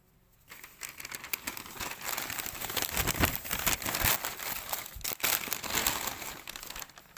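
Christmas wrapping paper crinkling and rustling in quick, irregular crackles as a present is handled and unwrapped.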